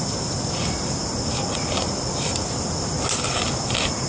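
Insects droning steadily, with a few sharp clicks of climbing hardware, the loudest about three seconds in, as a carabiner on the tether is clipped onto the climbing saddle's bridge.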